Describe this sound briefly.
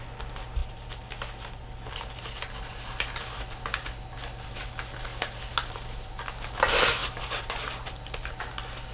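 A sheet of paper being folded and creased by hand on a table.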